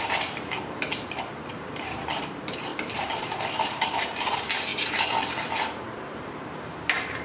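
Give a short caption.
Plastic spoon stirring spice powders into oil in a plastic bowl.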